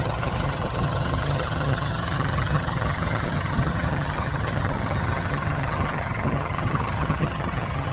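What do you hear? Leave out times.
Tractor engines idling, a steady low rumble.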